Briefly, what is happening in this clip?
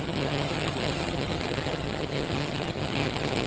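Loud, steady wind rushing over the microphone of a camera on a moving motorcycle at road speed, dropping off briefly a couple of times.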